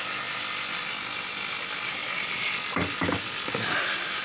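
Steady background hiss, with a quick cluster of three or four sharp knocks about three seconds in.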